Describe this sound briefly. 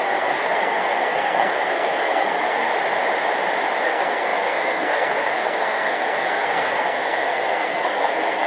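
Waterfall rushing: a steady, even roar of falling and running water that does not change.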